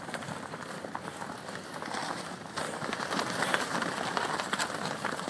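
Footsteps crunching on packed snow: a steady run of crackles over a hiss, a little louder from about two and a half seconds in.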